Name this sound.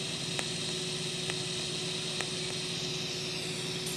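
TIG welder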